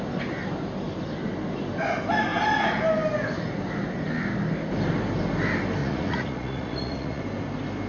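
A rooster crowing once, about one and a half seconds in, a drawn-out call that falls in pitch at the end, over steady background noise.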